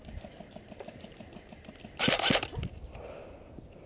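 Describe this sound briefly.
Airsoft M4 rifle firing.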